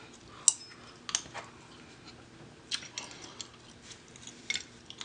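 Scattered light metallic clicks and clacks, about eight spread irregularly, as a pistol slide and a bench sight-pusher tool are picked up, shifted and set down.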